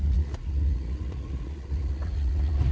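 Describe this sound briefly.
A car driving slowly, its engine and road noise making a low, uneven rumble heard from inside the cabin.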